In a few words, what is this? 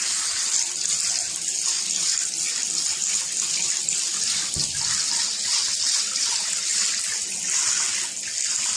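bathtub tap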